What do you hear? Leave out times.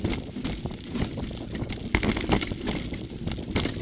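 Mountain bike rattling and clattering down a rough dirt trail: a steady rumble of tyres and shaking, broken by many sharp knocks from bumps.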